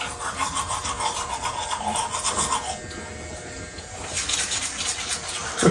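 Manual toothbrush scrubbing teeth in faint back-and-forth strokes. About five and a half seconds in, a short pulsing vocal sound from a person is the loudest thing.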